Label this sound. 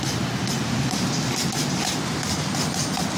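punches on tree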